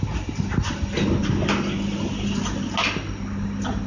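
Hitachi rope elevator's car doors opening at the rooftop floor: a steady low hum of the door operator with several knocks and clicks, the sharpest about two and a half seconds in.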